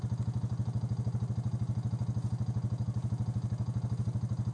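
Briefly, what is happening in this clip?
An engine idling steadily: a low, even hum with a fast regular pulse.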